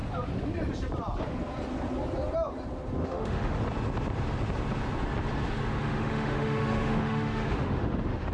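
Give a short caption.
Twin Honda outboard motors running at speed on a planing speedboat, a steady engine drone under rushing water and wind buffeting the microphone.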